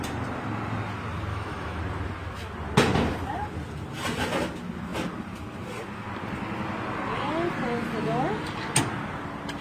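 A steel propane cylinder being loaded into a wire-mesh cage of an exchange vending machine: a sharp clank about three seconds in, a few knocks and rattles a second later, and a sharp click near the end as the cage door is shut. A low steady hum sounds in the first few seconds, and faint voices come through.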